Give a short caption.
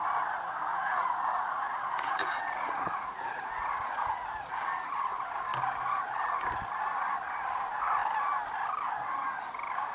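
A great flock of common cranes calling in flight: a dense, unbroken chorus of many overlapping trumpeting calls.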